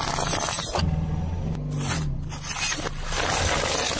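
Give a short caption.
Car tyre rolling slowly over and crushing a series of objects, with crunching, cracking and squashing sounds.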